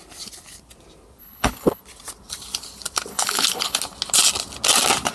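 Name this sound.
booster pack wrapper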